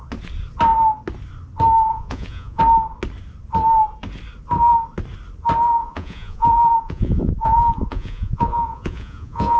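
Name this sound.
footsteps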